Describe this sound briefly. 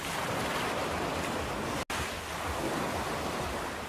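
Ocean waves breaking and washing on a shore.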